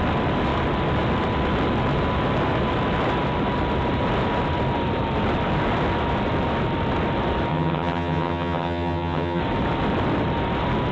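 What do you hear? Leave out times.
Onboard sound of a radio-controlled model plane in flight: a loud rush of air over the microphone.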